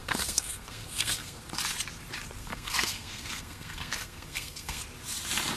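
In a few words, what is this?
book pages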